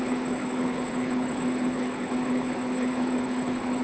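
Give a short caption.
Steady machine whir with a constant low hum and a thin high whine, unchanging throughout.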